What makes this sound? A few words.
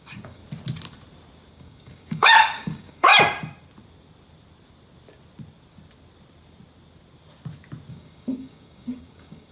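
dog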